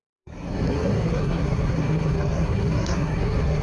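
A large engine idling with a steady, even hum, cutting in suddenly about half a second in.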